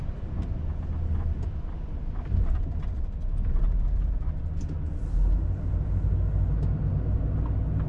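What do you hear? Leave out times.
Cab interior of a Volvo FH4 500 truck under way: the diesel engine running steadily, its note shifting up and down a few times, with scattered light clicks and rattles.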